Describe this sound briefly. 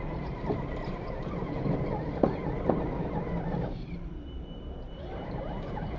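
Small electric motors and gearboxes of scale RC crawlers whining steadily as the trucks creep over sand and rock.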